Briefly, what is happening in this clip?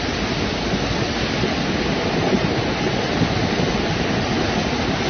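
Fast-flowing floodwater rushing through a street in a loud, steady, noisy rush.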